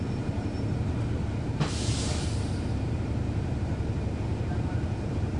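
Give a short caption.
Cummins ISL9 diesel engine of a 2011 NABI 40-SFW transit bus, heard from on board.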